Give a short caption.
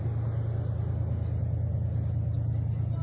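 A steady low rumble throughout.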